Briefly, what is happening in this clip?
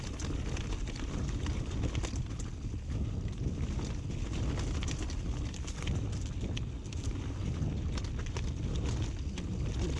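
Wind rushing over an action camera's microphone as a mountain bike rides fast down a rough dirt trail, with the bike's frame and parts rattling and knocking over roots and rocks.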